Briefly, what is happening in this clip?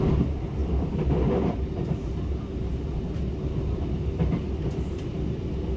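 R151 metro train running at speed, heard from inside the carriage.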